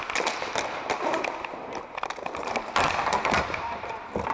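Roller hockey play on a plastic tile court: skate wheels rolling and rattling over the tiles, with sharp clacks of sticks and puck and a loud clatter about three seconds in.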